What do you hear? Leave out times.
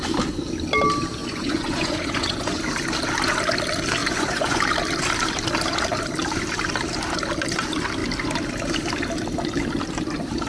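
Palm nut juice poured from an aluminium pot into plastic bowls.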